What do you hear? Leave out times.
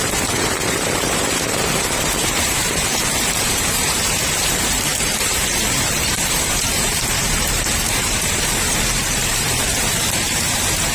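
Rain falling steadily on wet concrete paths, puddles and beds of potted seedlings: a continuous, even hiss.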